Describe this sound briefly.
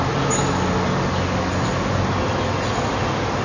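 Garden ambience.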